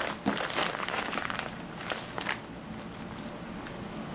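Plastic bag of brown sugar crinkling as it is handled and opened, in irregular bursts over the first couple of seconds, then quieter.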